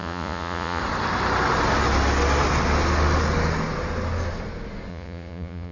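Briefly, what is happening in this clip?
Diesel engines of vintage AEC London double-deck buses running as the buses pull past and away in traffic.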